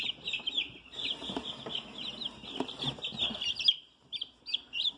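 Young Rhode Island Red chicks peeping, many short high calls overlapping in a continuous stream with a brief lull about three and a half seconds in. Soft rustles and clicks run underneath.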